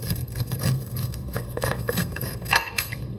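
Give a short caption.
Kitchen knife cutting kernels off an ear of fresh sweet corn in downward strokes: irregular crisp scraping cuts with a few sharp clicks.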